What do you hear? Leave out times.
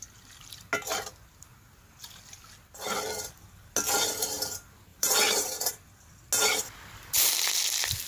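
Cooking sounds: a few short, separate scrapes and clinks of utensils against cookware.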